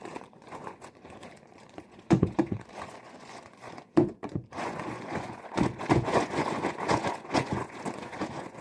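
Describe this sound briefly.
A plastic zip-top bag crinkling and rustling as hands squeeze and peel sticky slime out of it.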